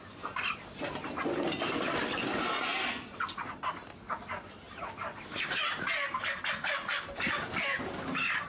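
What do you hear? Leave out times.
A flock of Ross 308 broiler chickens clucking and calling, many short overlapping calls coming one after another.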